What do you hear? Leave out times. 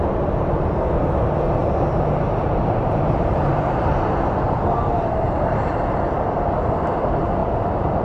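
Airbus A340-300 taxiing, its four CFM56 turbofan engines at low taxi power: a steady rush of jet noise with a faint whine.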